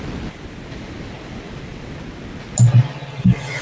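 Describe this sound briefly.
Computer mouse clicks, sharp and short.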